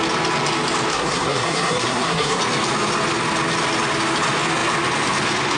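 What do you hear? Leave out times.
Steady din of a packed football-stadium crowd, with held tones running through it.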